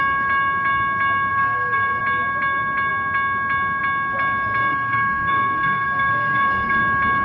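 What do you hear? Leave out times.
General Signals Type 1 railroad crossing bells ringing continuously, over the rumble of a BNSF double-stack freight train's cars rolling through the crossing.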